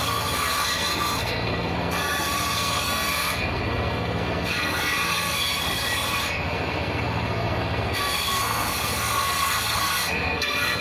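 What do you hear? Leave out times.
Table circular saw ripping waru (sea hibiscus) planks. Under a constant motor hum.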